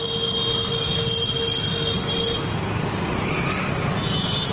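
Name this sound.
traffic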